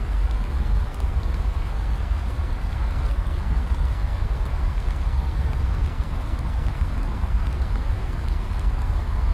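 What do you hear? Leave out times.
Heavy rain falling steadily through forest foliage: a dense, even hiss with a deep rumble underneath and scattered drop ticks.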